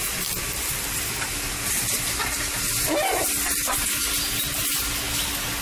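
A single short animal call about three seconds in, with a fainter one just after, over steady low rumbling.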